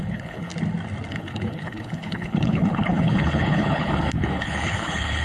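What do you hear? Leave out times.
Underwater scuba-diving audio.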